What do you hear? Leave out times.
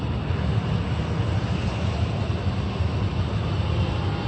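Steady road traffic noise.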